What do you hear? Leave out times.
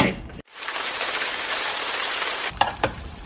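A string of kitchen sounds: scattered clicks and clinks of a metal saucepan and lid, a cardboard macaroni-and-cheese box being opened, and a steady hiss of a pot of water boiling.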